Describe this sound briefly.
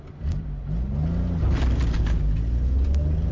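A 1992 Geo Metro XFi's 1.0-litre three-cylinder engine on a full-throttle acceleration run from a standstill, heard from inside the cabin. The revs climb in each gear with three upshifts.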